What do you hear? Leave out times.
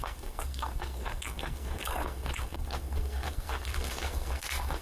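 Close-miked chewing and biting of tandoori chicken, with many short, irregular crunches and wet clicks. A steady low hum runs underneath.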